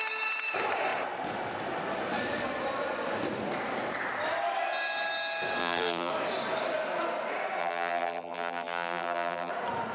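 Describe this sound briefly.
Live sound of a basketball game in a large sports hall: the ball bouncing on the court amid players' shouts and calls, echoing off the hall walls.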